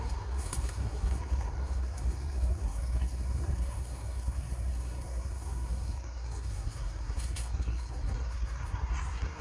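Crickets chirping steadily, high and thin, over a steady low rumble.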